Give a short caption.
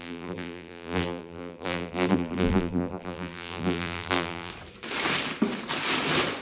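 Plastic packaging and cardboard being handled as a boxed blender is unpacked: irregular crinkling and rustling of a plastic bag and bubble wrap, with occasional knocks of the box.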